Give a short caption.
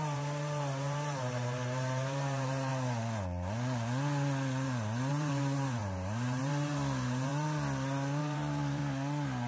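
Partner 351 two-stroke chainsaw running under load as it cuts through a thick log, its engine pitch sagging briefly now and then as the chain bites. The chain is somewhat dull and runs slowly, so the cut goes slowly.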